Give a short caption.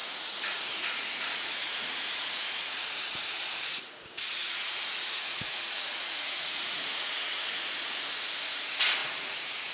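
Compressed air hissing through a gravity-feed spray gun as it sprays water.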